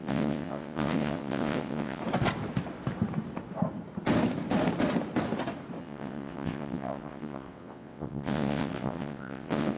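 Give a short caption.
Fireworks going off.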